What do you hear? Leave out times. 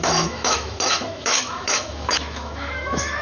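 A metal spoon scrapes and taps repeatedly against a small metal kadai as a hot tempering of shallots, curry leaves and dried chillies is scraped out.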